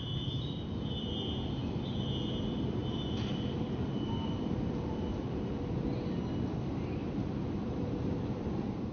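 High-speed train at an underground platform: a steady, echoing rumble with a high-pitched squeal, likely the brakes as the train comes to a stop, for about the first four seconds.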